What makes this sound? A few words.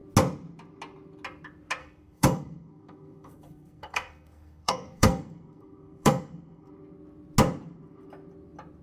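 hammer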